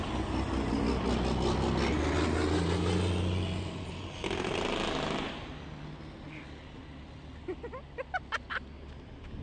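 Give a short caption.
Cars passing on a road.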